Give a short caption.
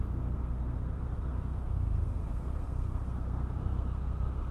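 Motorcycle engine running while riding, with steady road and wind noise.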